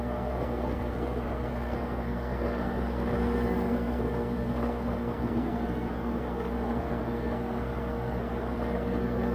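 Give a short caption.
A motor running steadily at an even pitch, with a low rumble underneath.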